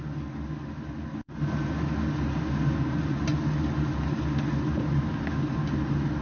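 Pork, onion and tomato sizzling in a non-stick frying pan while a spatula stirs them, with a few sharp clicks of the spatula against the pan, over a steady low hum. The sound cuts out for an instant about a second in, then comes back louder.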